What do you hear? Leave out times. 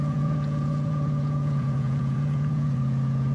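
Truck engine running at low revs, its pitch shifting as it works through floodwater.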